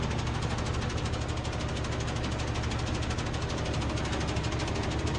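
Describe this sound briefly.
Old tractor's diesel engine running steadily at working revs, heard from inside the cab, with a fast, even firing beat.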